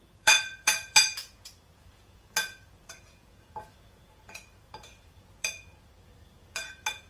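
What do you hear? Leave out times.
Metal spoons clinking against a ceramic bowl as a salad is tossed.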